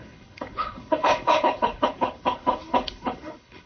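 A domestic hen clucking in a quick run of short calls that fades toward the end.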